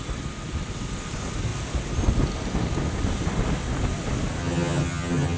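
Wind buffeting a moving camera's microphone: a steady, loud, low rumble, as from a camera carried along on a bike ride.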